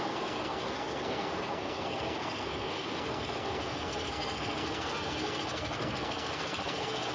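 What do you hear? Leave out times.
Big Thunder Mountain Railroad mine-train roller coaster running along its track, a steady rumble and rattle heard from inside a car.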